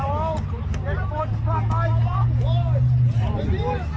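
Several voices shouting and calling across a sports field during play. Under them runs the low hum of a passing vehicle's engine, which rises slightly and stops about three and a half seconds in.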